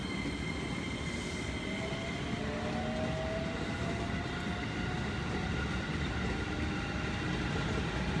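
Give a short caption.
JR 205 series electric commuter train running through the station.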